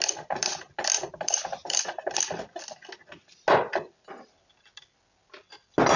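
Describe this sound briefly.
Socket ratchet wrench clicking in runs as it works the bolts on a pipe vise's toothed jaw, with clinks of metal parts and tools being handled.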